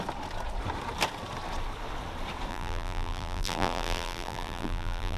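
Wind buffeting the microphone on a small boat under way in choppy sea, over a steady low rumble and the wash of water, with two sharp knocks, one about a second in and one near the middle.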